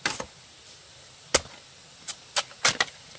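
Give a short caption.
Irregular sharp knocks and cracks over the steady rush of flowing water.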